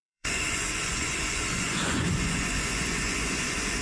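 Two-cavity linear PET bottle blowing machine running: a loud, steady mechanical and air noise with a low rumble, starting about half a second in.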